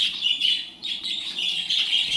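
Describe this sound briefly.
A flock of caged budgerigars chattering and chirping together in a dense, continuous high twittering.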